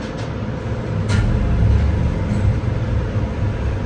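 Elevator car travelling downward: a steady low rumble from the moving cab with a faint steady motor whine, and a single click a little over a second in.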